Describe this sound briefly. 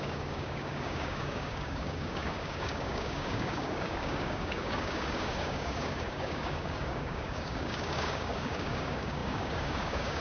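A large motor yacht's engines giving a steady low hum under rushing water from its bow wave and the sea, with wind buffeting the microphone.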